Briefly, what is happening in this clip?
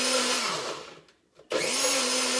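NutriBullet-style personal blender blending a drink in three runs.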